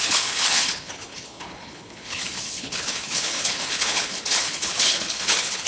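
Plastic food packaging rustling and crinkling as it is handled, with a lull of about a second early on before the crinkling picks up again.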